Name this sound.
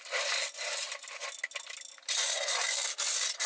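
light fixture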